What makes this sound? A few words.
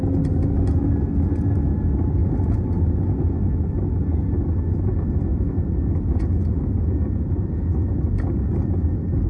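jet airliner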